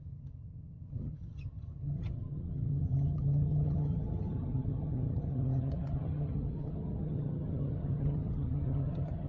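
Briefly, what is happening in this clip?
Tuned BMW 335i's turbocharged inline-six, with a Stage 2 tune, catless downpipe and six-speed automatic, accelerating at full throttle from inside the cabin.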